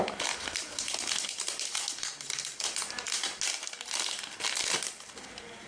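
Plastic packaging bag crinkling and crackling as hands open it and pull out a small USB charging cable. The crackles come in a dense, uneven run and stop about five seconds in.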